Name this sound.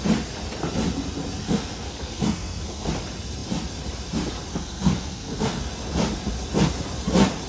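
steam locomotive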